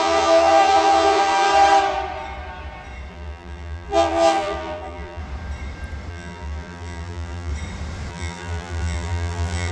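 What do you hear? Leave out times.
Diesel freight locomotive's air horn sounding a chord of several notes.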